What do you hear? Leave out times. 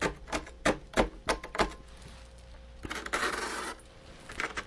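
A metal spoon scraping and chipping at thick, powdery freezer frost. It gives a quick run of crisp, crunchy scrapes.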